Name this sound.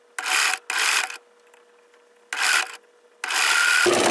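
sewing machine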